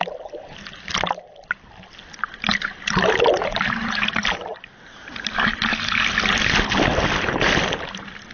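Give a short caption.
Surf water churning and splashing around a camera that dips in and out of the waves, with bursts of bubbling and gurgling heard through its waterproof housing; the sound swells and drops irregularly.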